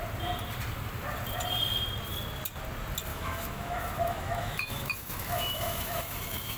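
Open-air street-stall ambience: a steady low rumble under short, faint distant calls or voices, with a few sharp metal clinks of kitchen utensils around the griddle.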